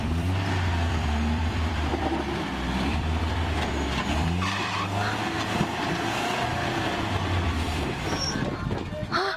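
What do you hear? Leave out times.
Lifted Toyota rock crawler's engine revving under load as it crawls up a granite ledge, its pitch rising and falling with repeated throttle blips.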